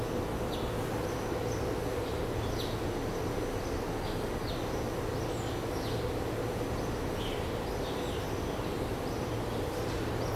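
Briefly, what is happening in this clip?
Rail platform ambience: a steady low hum with short high chirps scattered throughout.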